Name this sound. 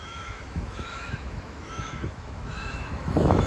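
crow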